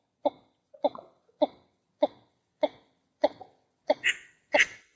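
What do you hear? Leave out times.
Northern shovelers calling.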